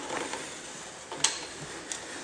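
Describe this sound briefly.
Steam iron sliding and pressing over cotton fabric, with fabric rustling under the hand and scattered knocks.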